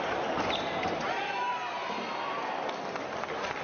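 Fencers' footwork on the piste: shoes squeaking in short rising and falling glides, with a few sharp clicks of steps and blades in the first second, over the voices of a large hall.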